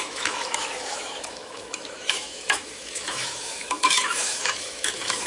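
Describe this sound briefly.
Mutton pieces sizzling in a cooking pot, with a metal spoon scraping and clinking against the pot in short bouts as the meat is stirred.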